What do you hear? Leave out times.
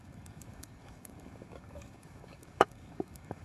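Small twig campfire burning, crackling and popping with scattered sharp snaps over a low rush of flame.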